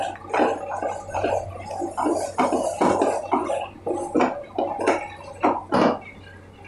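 Wooden spatula stirring and scraping thick almond halwa paste in a non-stick pan, with irregular short scrapes and knocks a few times a second.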